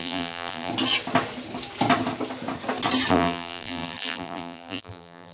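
Stuffed bitter gourds sizzling in hot oil in a kadhai while being stirred, with a utensil scraping and clinking against the pan several times. The sound cuts off abruptly about four and a half seconds in.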